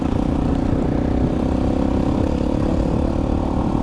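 Motorcycle engine, the single-cylinder of a Voge 300 Rally, running at a steady speed while the bike is ridden along a dirt track.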